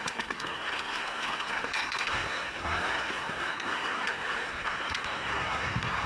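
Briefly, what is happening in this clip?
Skis sliding over groomed snow while being towed up a platter lift: a steady hiss.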